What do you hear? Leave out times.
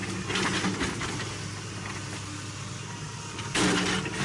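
Diesel engine of a JCB excavator running steadily under load, while its bucket teeth strike, crunch and scrape against a concrete dam wall, breaking it up in repeated bursts with water splashing.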